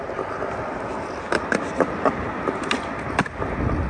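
Skateboard wheels rolling on smooth concrete, with a series of sharp wooden clacks from the board striking the ground about halfway through.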